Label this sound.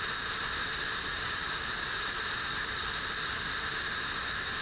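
water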